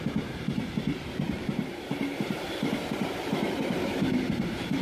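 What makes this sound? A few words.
freight train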